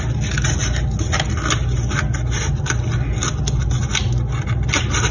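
Corrugated cardboard pieces rubbing and scraping together as one slotted piece is pushed into the slot of another, in irregular soft scratches and clicks, with a sharper snap about four and a half seconds in.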